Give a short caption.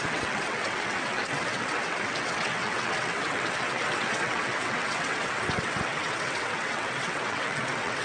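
Heavy rain falling steadily, with water pouring and splashing close to the microphone.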